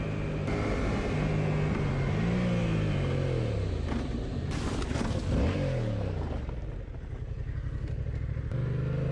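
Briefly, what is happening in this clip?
Yamaha XSR700's parallel-twin engine pulling and shifting, its note rising and falling through the gears on the ride.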